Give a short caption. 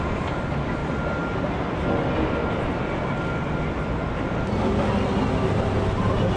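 Motorboats passing on a river, a steady mix of outboard engines running and water rushing.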